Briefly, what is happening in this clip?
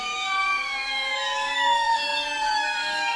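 String quartet of two violins, viola and cello playing slow overlapping glissandi: several held notes slide up and down and cross one another, without a beat.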